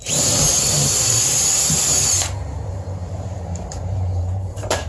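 Cordless drill boring a pilot hole into OSB wall sheathing, the motor running steadily under load for about two seconds before stopping. A couple of sharp clicks near the end.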